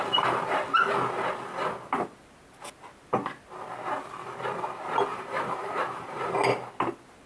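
Hand-cranked meat grinder being turned, pressing chestnut purée out through its plate in strands: faint, irregular squeaks and a few sharp clicks.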